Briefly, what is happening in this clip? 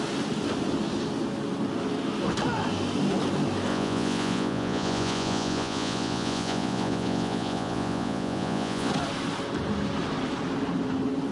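Storm surf and spray rushing steadily under a low, steady drone, with a dozen or so sharp hits and splashes scattered through it.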